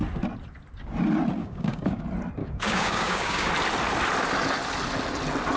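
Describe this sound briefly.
Clunks of a cooler lid and handling.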